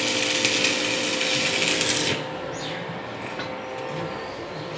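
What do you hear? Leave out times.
Stick arc welding on a steel window grill.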